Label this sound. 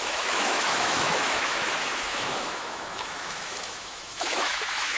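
water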